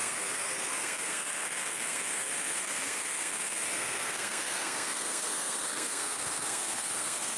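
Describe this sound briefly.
Waterfall water rushing steadily, cascading over boulders into a rock pool.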